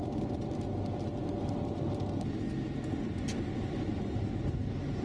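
A car driving on a highway: steady road and engine noise heard from inside the moving vehicle.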